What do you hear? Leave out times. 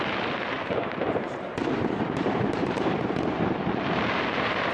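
Consumer fireworks cake (a multi-shot battery) going off: dense crackling and popping shots.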